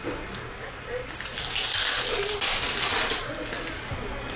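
Trading card pack wrapper crinkling as it is torn open by hand, in a few sharp crackles about two to three seconds in.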